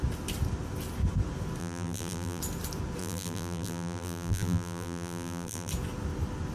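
Sparse light clicks and scratches with a few soft thumps, from a cat clawing at and climbing a pole while batting a hanging feather toy.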